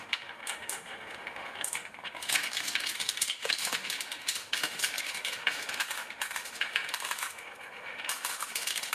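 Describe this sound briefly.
Marbles rolling and clicking down a marble run track: a dense, continuous clatter of small hard clicks and rattles.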